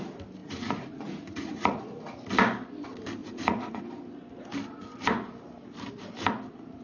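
Kitchen knife slicing a red onion on a wooden cutting board: sharp knocks of the blade on the board at an uneven pace, the loudest a little under two and a half seconds in.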